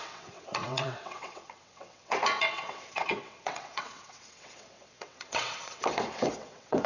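Handling noises from a plastic ski skin and snowmobile ski being worked on a bench: scattered knocks, rustles and clinks of tools, with a sharp click late on and a short low hum about half a second in.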